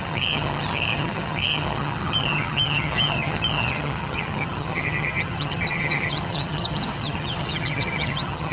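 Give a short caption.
Outdoor ambience of birds calling: repeated short chirps and downslurred whistles, with short buzzy pulsed trills. A steady low hum runs underneath.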